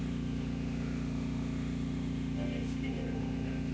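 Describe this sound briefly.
Flat fieldstones knocked and scraped as they are set down and shifted on a wooden subfloor: about a dozen sharp knocks.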